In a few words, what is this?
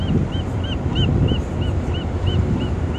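chirping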